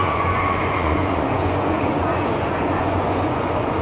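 An MTR M-Train (Metro-Cammell electric multiple unit) running, heard from inside the passenger car: a steady rumble of wheels on rail with a thin high whine. A brief squeal comes right at the start.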